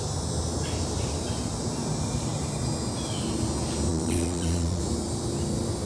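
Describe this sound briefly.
Steady chirring of insects, with a constant low rumble underneath.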